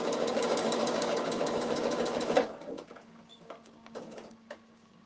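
Bernina sewing machine with a ruffler attachment stitching at a steady speed, gathering fabric into ruffles, then stopping sharply about two and a half seconds in; a few faint clicks follow.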